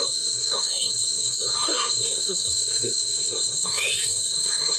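Crickets chirring steadily in a continuous high-pitched chorus, with a few short, high cries breaking in, one a quick rising squeal about three and a half seconds in.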